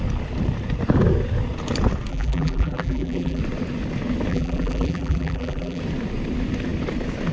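Nukeproof Mega 297 mountain bike rolling over loose rocky gravel, its tyres crunching and the bike rattling, with wind rushing across the camera microphone. A few sharp knocks come about one and a half to two and a half seconds in.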